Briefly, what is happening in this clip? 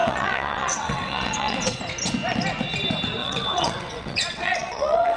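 Basketball bouncing and dribbled on a gym floor during live play, with players and spectators calling out, all echoing in a large indoor sports hall.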